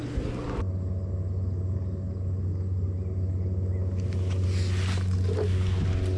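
An engine running steadily at an even pitch, a low hum that starts abruptly about a second in.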